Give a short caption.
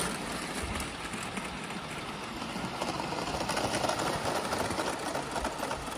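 Electric toy trains running on metal track: a steady mechanical running noise that swells as a train comes near.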